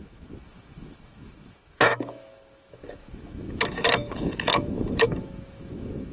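A single shot from a Weihrauch HW100 PCP air rifle, a sharp crack about two seconds in, then a quick run of four or five metallic clicks and clacks, typical of cycling the rifle's side lever to reload. Low wind rumble on the microphone underneath.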